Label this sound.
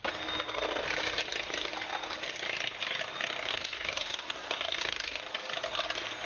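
electric mixer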